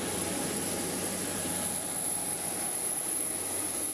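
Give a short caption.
Jet turbine noise on an airport apron: a steady rushing with a thin high whine held at one pitch.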